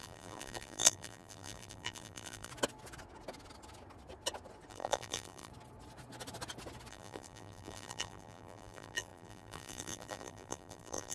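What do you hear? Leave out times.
Metal fork scraping the flesh of a baked spaghetti squash into strands, with frequent light clicks and taps as it catches the squash shell and the glass bowl.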